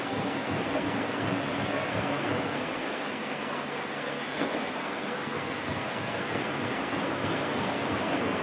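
Steady machine noise from a running CNC lathe: an even hiss with a faint low hum. It cuts off abruptly near the end.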